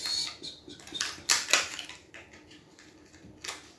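Clear plastic clamshell tray of a boxed CPU crinkling and clicking as it is handled and closed around the processor: a short crackle at the start, then a few sharp clicks, the loudest about one and a half seconds in, and one faint click near the end.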